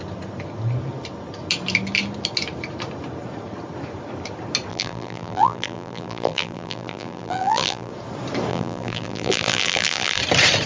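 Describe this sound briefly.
Large plastic building blocks clicking and clattering as they are handled.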